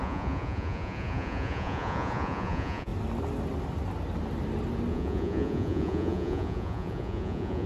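Steady city street traffic noise with a strong low rumble. The sound briefly drops out about three seconds in.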